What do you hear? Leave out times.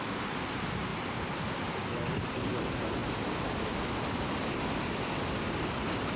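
Steady rushing noise of sea water and wind around a boat under way, even and unbroken.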